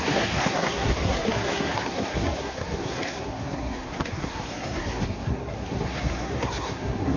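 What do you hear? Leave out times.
Wind buffeting the microphone in uneven gusts over the rush of river water around a floating boat.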